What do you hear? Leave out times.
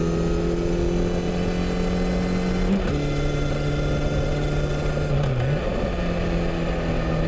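Kawasaki Z900RS inline-four engine through its stock exhaust, cruising at steady revs at highway speed, with a steady rush of wind noise.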